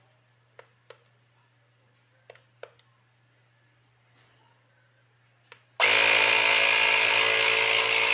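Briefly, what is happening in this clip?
A few faint clicks.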